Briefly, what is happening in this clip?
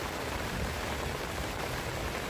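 Heavy rain falling steadily on a banana plant's leaves and fruit, an even hiss of drops with no let-up.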